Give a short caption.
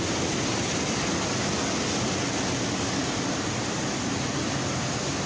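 Bread crumb production line machinery running, conveyors and processing equipment together making a loud, steady factory din.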